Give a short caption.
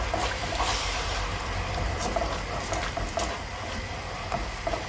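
Barbecue sauce bubbling in a hot wok: a steady low sizzle with scattered small pops and clicks.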